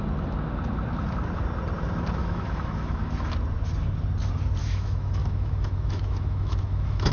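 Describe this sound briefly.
Truck engine idling, a steady low drone.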